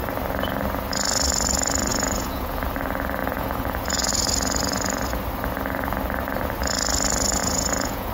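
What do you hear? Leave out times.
Sleeping cat snoring faintly.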